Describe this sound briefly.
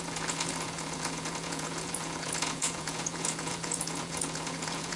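A thin stream of water running from a bathtub faucet and splashing into the tub, with scattered drip-like clicks over a steady low hum.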